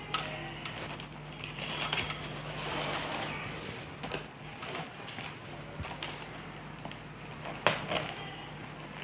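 Stiff plastic strapping tape rustling and crackling as it is pulled and tucked through a woven strapping-tape basket by hand. Sharp clicks come just after the start and again near the end, with a rustling stretch in the middle, over a steady low hum.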